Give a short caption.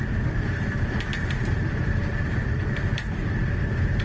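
ZCU-30 diesel locomotive running at speed: a steady low rumble of the engine and the wheels on the rails.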